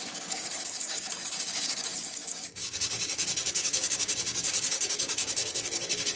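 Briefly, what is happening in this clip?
Hand sanding and filing of a wooden revolver grip panel, scratchy strokes in several short cut-together takes.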